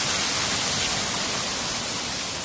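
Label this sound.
noise hiss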